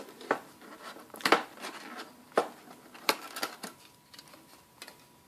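Hands handling a metal trading-card tin and the stiff clear plastic packaging of a promo card: a string of sharp, irregular clicks and crackles, loudest about a second in.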